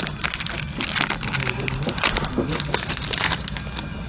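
Foil booster-pack wrapper crinkling as the opened pack is handled and the Pokémon cards are drawn out, in a few short crackles about a second apart.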